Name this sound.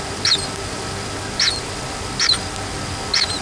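kingfisher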